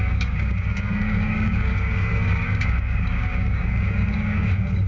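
Citroën Saxo VTS rally car's four-cylinder engine running loud and fairly steady under power, heard from inside the cabin, with a few sharp knocks at about half a second, one second and three seconds in.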